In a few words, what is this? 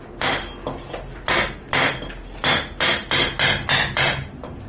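hammer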